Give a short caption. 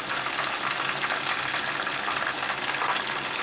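Maitake mushroom tempura deep-frying in vegetable oil: a steady, dense sizzle of fine crackles as the battered pieces cook.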